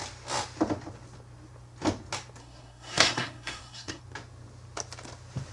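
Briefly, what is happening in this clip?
Scattered knocks, bumps and clatters of someone moving about and handling things at a desk, a few of them sharper than the rest, over a steady low hum.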